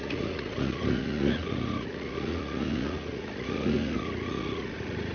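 BMW F800GS parallel-twin engine riding along, its pitch rising and falling a few times as the throttle is opened and eased off.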